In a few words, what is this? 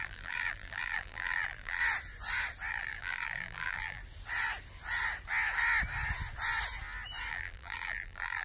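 crow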